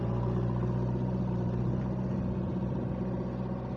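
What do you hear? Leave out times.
JCB backhoe loader's diesel engine running steadily, its pitch dipping and rising slightly as the digging arm works.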